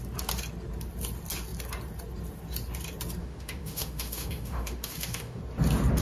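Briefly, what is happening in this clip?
Hand garden pruners snipping small hydrangea florets from the stem: a string of short, crisp cuts at irregular intervals.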